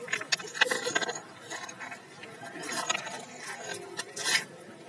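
A pebble scraping and skittering across concrete paving slabs as a Jack Russell terrier pushes it around, in a few irregular bursts.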